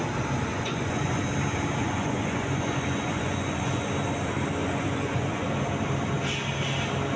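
Mobile crane's diesel engine running steadily under the operator's lever work, with a short hiss about six and a half seconds in.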